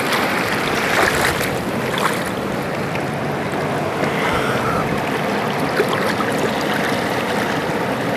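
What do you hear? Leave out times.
Fast-flowing, silty river rushing steadily past, water washing around rocks at the edge.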